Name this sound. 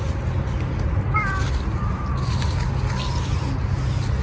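cat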